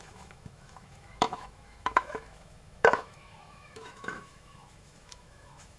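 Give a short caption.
Wooden spatula knocking and scraping against a plate and the rim of a metal pressure cooker as sliced onions are pushed in onto raw mutton. There are a few sharp knocks.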